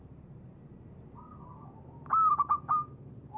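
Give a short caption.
Zebra dove (perkutut) cooing.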